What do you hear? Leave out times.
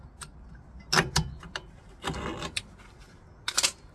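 Sharp metallic clicks and clinks, about half a dozen loud ones spread out, as long-nose pliers squeeze a drum-brake shoe's hold-down spring clip and snap it onto its pin.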